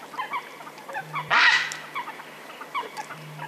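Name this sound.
bird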